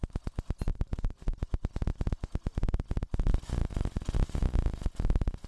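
Hero Passion Pro motorcycle's single-cylinder four-stroke engine running, louder for a couple of seconds midway. A 10 mm bolt has been loosened, and the timing-chain-like rattle it was making is gone.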